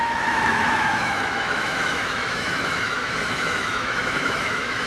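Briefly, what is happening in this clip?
Amtrak Northeast Regional train passing through the station at speed, growing louder as it approaches.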